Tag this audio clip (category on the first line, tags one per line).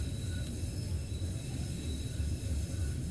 Soundscapes > Urban
chatter
announcement
urbanlandscape
metro
publictransport
train
city
zoo
newcastle